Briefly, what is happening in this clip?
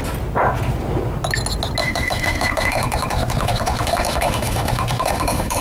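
Small wire whisk beating an egg in a bowl.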